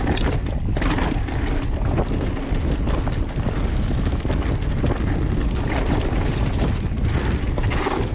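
Mountain bike rolling fast over a dirt trail covered in dry leaves: a steady low rumble of tyres and wind buffeting the microphone, with frequent clicks and rattles from the bike and the leaves.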